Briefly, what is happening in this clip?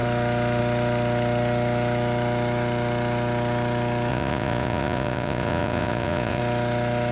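Petrol-engine balloon inflator fan running steadily at full speed, blowing cold air into a hot-air balloon envelope.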